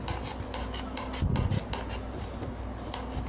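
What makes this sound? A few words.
slime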